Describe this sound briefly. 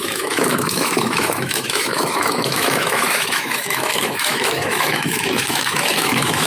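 Small fishing boat's engine running steadily, with a low, even drone.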